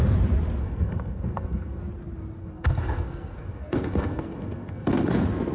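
Aerial firework shells bursting overhead. A loud bang right at the start rolls into a long echo. Further single bangs come about two and a half, three and a half and four and a half seconds in.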